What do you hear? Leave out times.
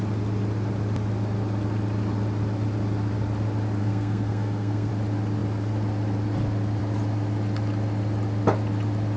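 Steady low hum from a running motor or electrical appliance at an even pitch, with a couple of brief faint clicks.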